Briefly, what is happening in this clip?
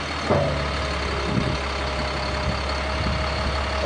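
Peterbilt 335 dump truck's Caterpillar C7 inline-six turbo diesel idling steadily, with a whine that wavers in pitch and a few scattered knocks.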